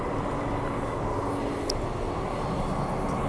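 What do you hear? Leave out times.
Inside the carriage of a Bombardier/Downer electric multiple unit running through a tunnel: a steady rumble from the running train with a low hum under it, and a couple of brief ticks.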